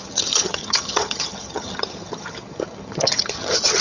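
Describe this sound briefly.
Close-miked eating sounds: biting and tearing saucy braised meat off a large bone, with wet chewing and smacking and frequent sharp little crunches and clicks. A faint steady hum sits underneath.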